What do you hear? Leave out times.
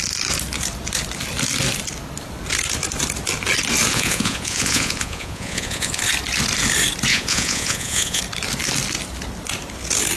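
Knife blade shaving a bar of dry soap: crisp scraping and crackling as curls and flakes peel off, in repeated bursts of strokes.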